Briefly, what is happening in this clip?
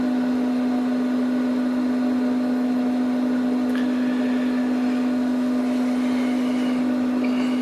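Dell PowerEdge R710 rack server's cooling fans running steadily while it boots: a constant hum with one strong tone and fainter tones above it.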